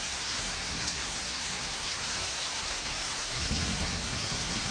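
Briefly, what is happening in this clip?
Heavy rain pouring steadily onto tin roofs.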